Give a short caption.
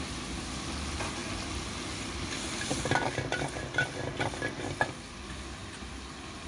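A metal ladle scrapes and knocks against a steel wok as snails and greens are stir-fried, with steady sizzling underneath.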